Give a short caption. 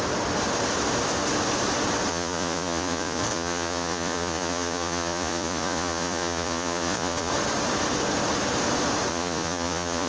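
Steady, unchanging machinery noise, an even hiss and hum with a few faint steady tones.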